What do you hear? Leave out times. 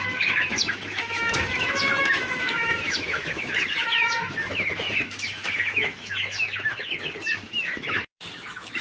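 Flock of desi (native Indian) pullets clucking and chirping continuously, with bursts of wing-flapping as birds scuffle.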